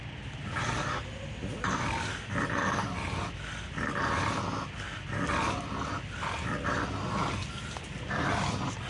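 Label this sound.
dog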